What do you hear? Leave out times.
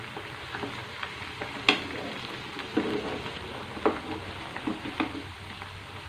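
Battered chicken pakodi pieces deep-frying in hot oil in a kadai, a steady sizzle, with the clinks and scrapes of a metal slotted spoon turning the pieces over against the pan several times.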